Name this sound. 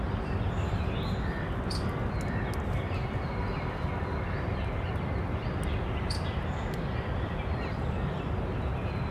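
nature ambience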